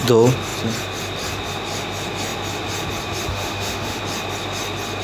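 A stick of licorice root (mulethi) being rubbed briskly back and forth on a flat grinding stone in a steel bowl of water. It makes a steady, evenly repeated wet scraping, one stroke after another, as the root is ground into the water.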